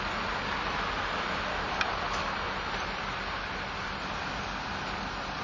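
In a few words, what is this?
traffic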